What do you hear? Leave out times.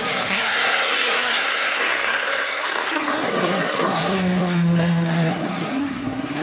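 Off-road race buggy's engine worked hard at high revs as it is driven through snow.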